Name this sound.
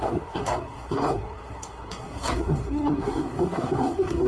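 pigeon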